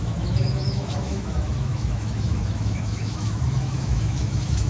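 Steady low hum like a motor running nearby, with a brief high chirp about a second in.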